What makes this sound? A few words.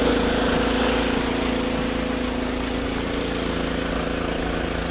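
truck engine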